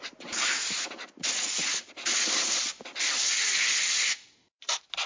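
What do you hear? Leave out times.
Drawing strokes scratching and rubbing on sketchbook paper, in short bursts cut apart by brief silences.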